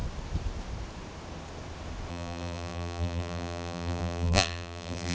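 Steady low rumble of outdoor background noise on the microphone, with one sharp click or clink about four and a half seconds in and fainter clicks just after. The sound cuts out for a moment at the very start.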